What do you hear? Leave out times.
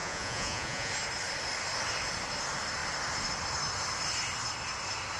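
Military jet aircraft engines running: a steady rushing noise with a thin high-pitched whine on top, swelling and easing slowly.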